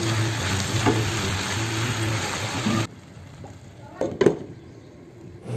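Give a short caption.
Beef kidneys with tomato and peppers sizzling in a frying pan.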